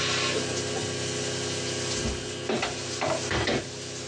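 Electric bilge pump motor humming steadily, running but not pumping any water, which the owners put down to an airlock. A few loud knocks and clatters come in the second half.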